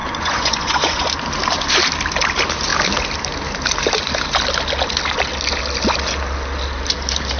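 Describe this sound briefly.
Hooked trout splashing and thrashing at the lake surface while the spinning reel is cranked in, with scattered clicks and sloshes.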